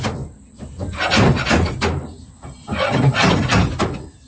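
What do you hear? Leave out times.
Slide-hammer stud dent puller working a dented steel car bonnet.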